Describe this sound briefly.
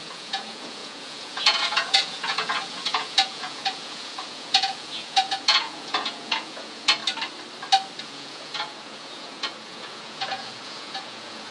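Light, irregular clicks with a short metallic ring: the tip of a hobby wood-burning pen tapping and dabbing on a wooden board.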